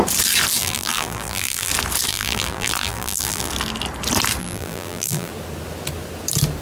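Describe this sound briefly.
Hand-played slime in a run of short clips. Glossy slime is pressed and squished in a bowl with scattered wet clicks and pops.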